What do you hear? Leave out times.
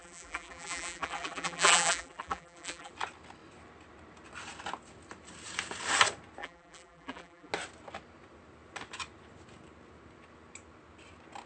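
Clear plastic blister packaging and its cardboard backing crinkling and tearing as foam darts are pried out of their card, in irregular rustles with scattered sharp clicks.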